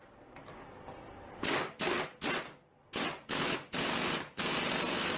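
Air impact wrench hammering in several short bursts, then running steadily from just past halfway, driving the threaded draw bolt of a knockout punch to cut a hole in sheet steel.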